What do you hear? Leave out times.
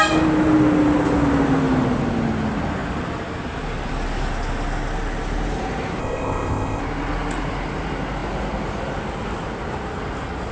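Roadside traffic noise.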